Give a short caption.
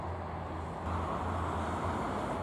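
Airbus A319-131 airliner's twin IAE V2500 turbofan engines on final approach.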